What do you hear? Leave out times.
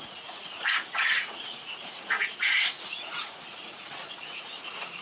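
A crowd of newly hatched quail chicks peeping in a high, dense, continuous chorus. Six short, louder rustling bursts are scattered through it.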